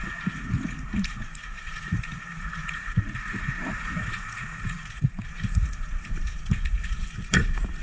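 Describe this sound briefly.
Underwater sound from a diver's camera: water moving around the housing with many low knocks and thumps under a steady high hum.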